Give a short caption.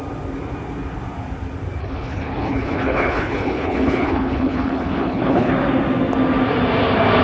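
Airbus A320 jet climbing out after takeoff and passing overhead: steady engine noise with a held hum and whine, growing steadily louder and brighter as it comes closer.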